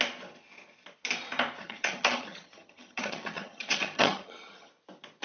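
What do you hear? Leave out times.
French-curve card scraper drawn in short strokes across the inside of a wooden spoon's bowl.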